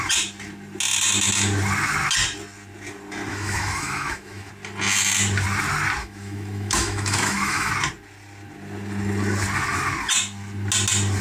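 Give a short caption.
Kenwood Cooking Chef kitchen machine running.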